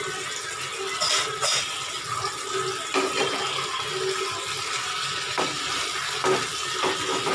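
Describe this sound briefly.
A black spatula stirring and scraping a steaming potato, brinjal and spinach curry in a non-stick kadai, with about eight sharp knocks against the pan spread through, over a steady hiss from the pan cooking on low flame.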